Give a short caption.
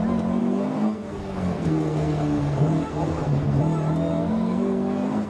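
Rally car's engine at full effort, heard from inside the cabin.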